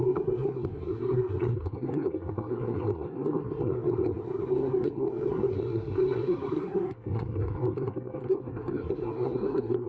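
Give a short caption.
Underwater sound picked up by a submerged camera: a steady hum with an uneven rough texture and faint clicks over it.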